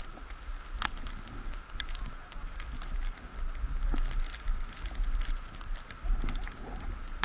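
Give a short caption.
Slow movement over packed snow: irregular crunching and scattered clicks of gear and boots on snow, over a steady low rumble on the microphone and a faint steady whine.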